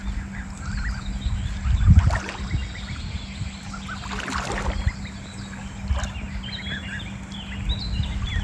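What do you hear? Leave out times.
Ducks on a pond giving scattered short calls over an uneven low rumble and a steady low hum, with a few brief knocks.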